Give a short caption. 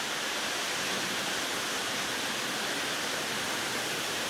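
Torrential thunderstorm rain driven almost sideways by storm-force wind: a dense, steady rushing.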